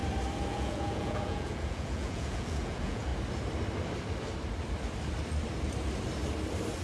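Hankyu 8000-series electric train moving along the platform. Its motor whine rises in pitch and fades out about one and a half seconds in, over the steady rumble of the cars rolling past.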